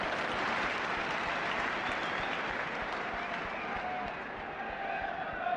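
Football stadium crowd applauding and cheering a goalkeeper's save. The noise is loudest at first and slowly dies down.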